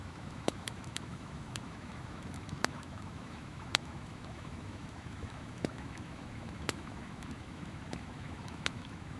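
Wood campfire crackling, with a sharp pop every second or so at irregular intervals, over the steady low rush of a trickling river.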